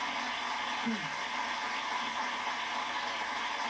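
Studio audience applauding: a steady wash of clapping that holds at an even level throughout.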